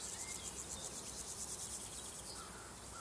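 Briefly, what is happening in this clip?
Rural outdoor ambience.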